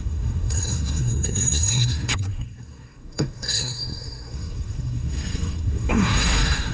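Handling noise of hands working under a truck: rustling and scraping with a few light metallic clinks, a sharp click about three seconds in, and a louder scrape about five and a half seconds in, over a steady low rumble.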